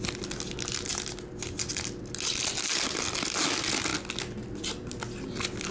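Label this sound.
card pack wrapper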